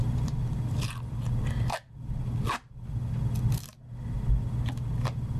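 Black duct tape being pulled off the roll and torn, short ripping sounds several times. Under it a steady low hum, which cuts out briefly three times.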